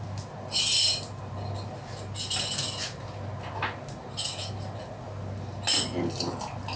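Cups and cutlery clinking as tea things are handled: several short clatters, with one sharp, loudest clink about six seconds in, over a faint steady low hum.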